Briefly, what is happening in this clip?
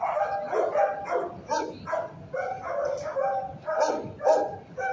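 Shelter dogs barking over and over, many barks overlapping with some yips, almost without pause.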